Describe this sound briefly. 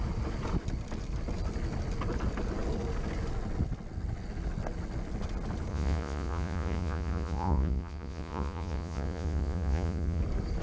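Wind buffeting the microphone of a handlebar-mounted camera on a moving mountain bike, over the steady rumble of its tyres rolling on a dry dirt trail.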